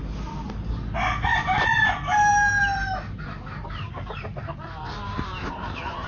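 Rooster crowing once, a loud call of about two seconds starting about a second in, its long held final note falling slightly in pitch. Softer short clucks follow.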